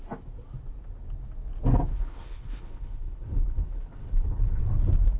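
2016 Mitsubishi Outlander's 2.4-litre four-cylinder running as the SUV crawls over a steep dirt hill: a low rumble with a few knocks and jolts, the loudest about one and a half seconds in.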